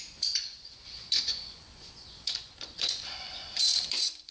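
Hand wrench clicking and clinking on a motorcycle's rear brake caliper bolts as they are snugged up: a string of sharp, irregular metallic clicks with a short ring. The loudest is a longer rasp about four seconds in.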